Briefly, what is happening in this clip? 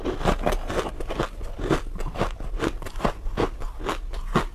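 Close-miked biting and chewing of a slab of pink-coated ice cake: a steady stream of crunches and crackles.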